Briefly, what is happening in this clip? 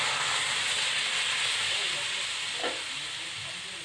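Pancake batter sizzling on a hot iron griddle, loudest just after it is poured and slowly dying down as it sets.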